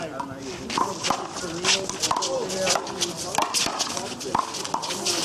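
Sharp smacks of a handball in play: the small rubber ball struck by hand, hitting the wall and bouncing on the hard court, about eight quick irregular strikes over a few seconds, with players' voices underneath.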